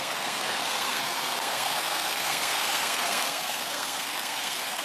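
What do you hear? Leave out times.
Running spring water.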